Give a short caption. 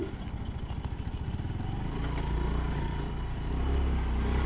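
Suzuki RV125 Van Van's single-cylinder four-stroke engine running at low speed as the bike slows and pulls onto a driveway, a steady low note. It is a freshly fitted replacement engine, running smoothly.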